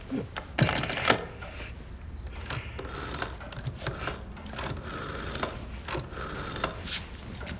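Rotary telephone being dialled: bursts of quick clicks from the dial, repeated number after number, after a knock about half a second in.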